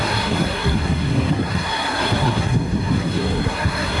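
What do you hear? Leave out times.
Burlington Northern six-axle diesel locomotive rumbling as it rolls slowly past, with a thin steady squeal from the wheels.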